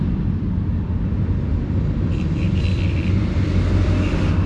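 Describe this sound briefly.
Diesel tractor engines running steadily as tractors approach along the road.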